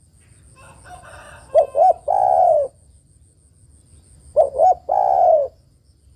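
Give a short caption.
Spotted dove cooing.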